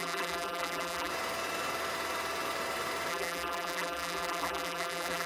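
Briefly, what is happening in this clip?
Steady, unbroken whirr and clatter of a home-movie film projector running.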